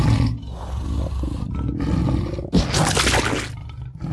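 A monster's roar in several long pulses, loudest and harshest just under three seconds in, fading away at the end.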